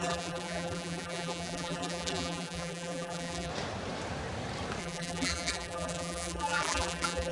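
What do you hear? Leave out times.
A badminton rally: sharp racket strikes on the shuttlecock and squeaking court shoes over arena ambience.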